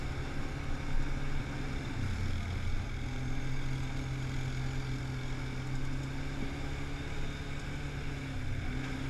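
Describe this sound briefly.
ATV (quad bike) engine running under way at a steady low trail speed.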